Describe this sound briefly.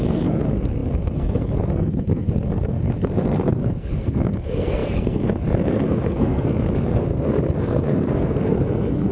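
Airflow buffeting a body-mounted camera's microphone during paraglider flight.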